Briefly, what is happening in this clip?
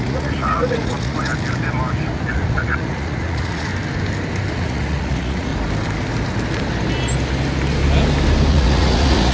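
Voices talking over the low running of motor vehicle engines and road traffic.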